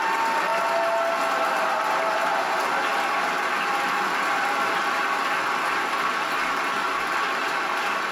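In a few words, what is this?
applause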